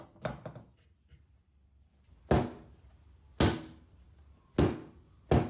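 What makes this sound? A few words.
mallet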